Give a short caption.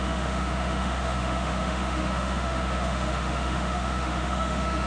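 Kubota DC-105X combine harvester's diesel engine running steadily at a constant speed.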